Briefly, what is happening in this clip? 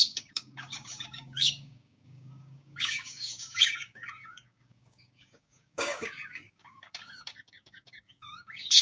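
Pet budgerigars chattering in several bursts of quick, high warbling.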